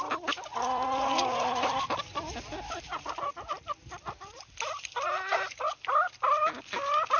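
A flock of hens clucking in a string of short, overlapping calls, some drawn out, as they crowd in for treats; sharp clicks are mixed in.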